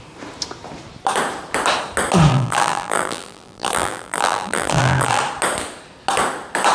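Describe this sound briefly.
Table tennis rally.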